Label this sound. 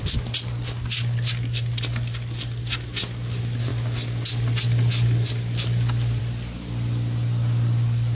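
spray bottle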